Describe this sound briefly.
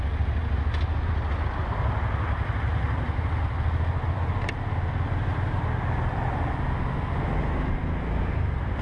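Motorcycle engine running at low revs while the bike waits in traffic.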